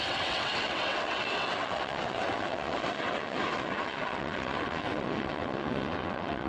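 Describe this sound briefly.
Bombardier Global Express business jets' twin rear-mounted turbofan engines. First comes steady jet noise as one flies low with its gear down.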